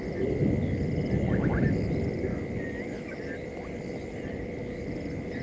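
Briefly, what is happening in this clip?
Frogs calling in a steady chorus.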